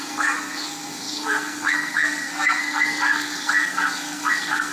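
An animal calling in a quick series of short calls, two or three a second, over a steady low hum.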